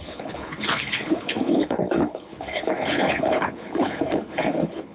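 Handling noise as a plastic tray is slid under a car radio's metal chassis and the radio is set down on it: irregular plastic scraping and clattering knocks that stop about five seconds in.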